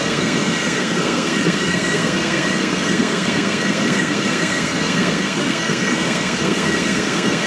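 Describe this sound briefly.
Steady roar of a homemade drip-fed waste-oil burner firing a forge, with a thin high whine held on one note throughout.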